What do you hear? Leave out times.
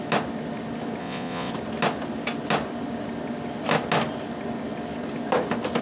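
A spatula cutting through a baked egg omelet on a metal baking sheet, its edge clicking and scraping against the pan in scattered strokes.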